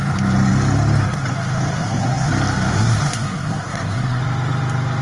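Lifted Toyota 4Runner on GAZ-66 axles, its engine running. The engine swells a little in the first couple of seconds, then settles to a steady note near the end.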